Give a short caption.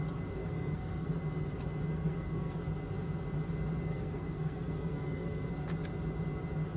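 Steady low machine hum of running workbench equipment, with a thin steady high tone above it and a faint click or two.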